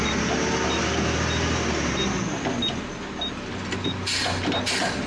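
Garbage truck engine running under way, then easing down to a quieter idle about halfway through as the truck stops, with a short high beep repeating about every two-thirds of a second. Near the end come two short bursts of air hiss from the truck.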